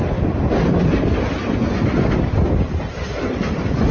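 Sagano Scenic Railway sightseeing trolley train running, heard from on board: a steady rumble of the wheels on the rails with irregular clatter.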